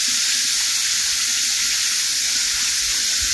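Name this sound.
ambience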